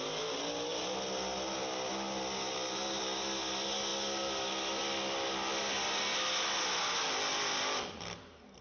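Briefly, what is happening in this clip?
Supercharged engine of a super modified two-wheel-drive pulling truck at full throttle dragging a sled.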